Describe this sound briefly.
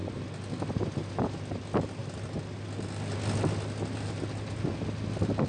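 Mercedes-Benz LO 814 minibus on the move, heard from the driver's seat: the diesel engine's steady low hum, with frequent irregular rattles and knocks from the bus body as it rides over the road.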